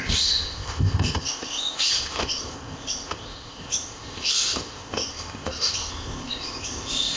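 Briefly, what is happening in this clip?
Birds chirping over and over, short high falling notes. A few light clicks and knocks from the plastic gate latch parts being handled.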